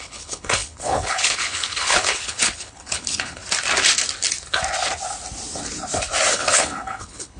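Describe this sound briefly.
Thick paper pages of a handmade junk journal being turned and handled.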